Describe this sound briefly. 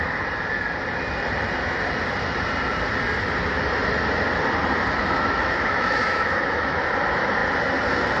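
F-35B jet hovering on its engine and lift fan: a steady, loud jet roar with a wavering whine on top.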